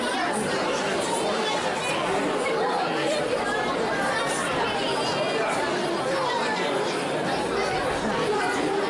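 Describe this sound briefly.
Crowd chatter in a large hall: many overlapping voices of children and adults talking at once, with no single voice standing out.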